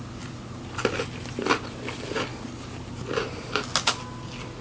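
A person chewing a mouthful of cracker spread with chocolate peanut butter: soft, irregular crunches starting about half a second in.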